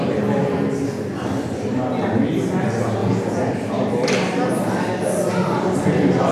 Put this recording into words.
Vor einem Konzert. Tascam DA-P1 7 TLM 103